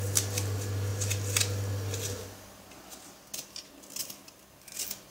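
Soft, scattered clicks and scrapes of a kitchen knife working through small bitter gourd halves, taking out the seeds and cutting the gourd. A low steady hum underneath stops about two and a half seconds in.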